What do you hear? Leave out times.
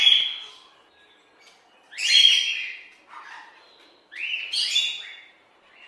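Parrots calling.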